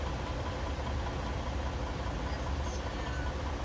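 Semi-truck diesel engine idling: a steady low rumble.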